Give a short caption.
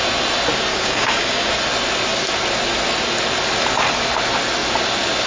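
Light handling noise over a steady room hiss: a few small clicks from plastic Molex connectors and wires being handled.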